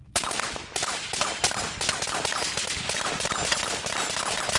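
Two AR-style rifles fired rapidly together, a fast string of overlapping sharp shots starting about a third of a second in.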